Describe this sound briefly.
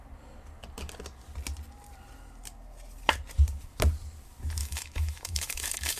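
Trading cards and a card-pack wrapper being handled: scattered soft clicks and rustles.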